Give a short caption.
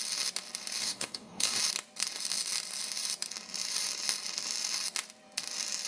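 Wire-feed welder arc crackling and sputtering in stop-start runs, set to low heat and a slow wire feed, as weld is built up inside a chrome socket.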